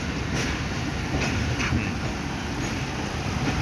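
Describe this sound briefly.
Passenger train running along the rails, heard from inside a coach: a steady rumble of the wheels with irregular sharp clicks and clacks as they pass over rail joints.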